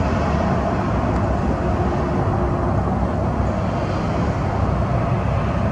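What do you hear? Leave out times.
Steady outdoor rushing background noise with no clear pitch.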